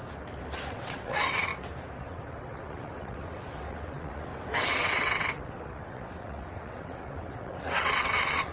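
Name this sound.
parrot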